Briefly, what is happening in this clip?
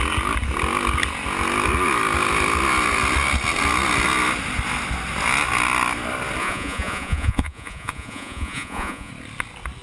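Motocross bike's single-cylinder engine heard onboard at race speed, revving up and down as the throttle is opened and rolled off through the turns, with wind rush on the microphone.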